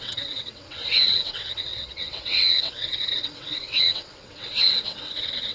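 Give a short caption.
Nestling birds giving rapid, repeated high-pitched calls with a snake in their nest.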